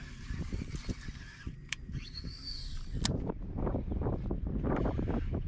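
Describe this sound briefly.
Uneven low rumble of wind and water around the aluminum boat.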